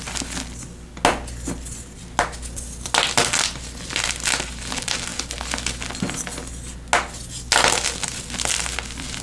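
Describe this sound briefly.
Dyed NEXO gym chalk blocks being crumbled and crushed: irregular sharp crunches and crackles, some single loud snaps and some quick clusters of small cracks.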